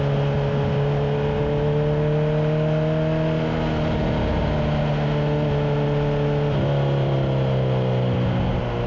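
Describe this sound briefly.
Kawasaki Z900's inline-four engine pulling steadily on the road.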